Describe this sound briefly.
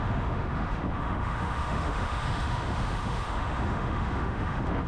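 Steady wind rush buffeting the microphone of a bike-mounted camera on a racing bicycle at speed, as a heavy low rumble. A thin, steady hum sits above it.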